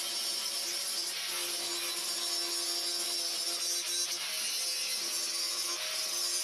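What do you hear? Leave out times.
Electric angle grinder grinding rust off a steel bus tailgate frame.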